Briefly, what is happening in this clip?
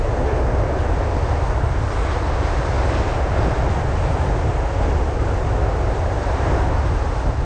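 Steady wind and road noise from a car on the move, a constant deep rumble with a rushing hiss over it.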